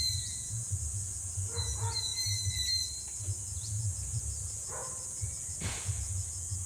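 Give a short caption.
Small birds chirping, short calls repeated many times, over a steady high hiss and a low rumble.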